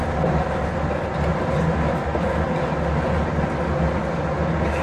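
A spatula stirring sugar into thick, pasty bread halwa in a nonstick pan, over a steady low hum.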